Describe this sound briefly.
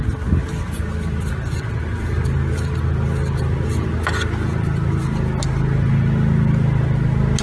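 Phillips screwdriver turning screws in a Toyota Corolla's aluminium distributor housing, with scattered small metal clicks and scrapes. Under it runs a steady low mechanical hum.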